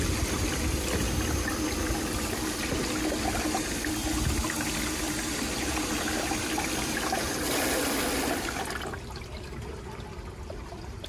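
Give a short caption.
Water spraying onto grapefruits in a metal colander.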